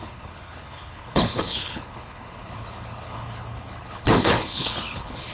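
Two hard gloved strikes landing on a freestanding heavy bag, about three seconds apart. Each is a sharp thud with a brief tail.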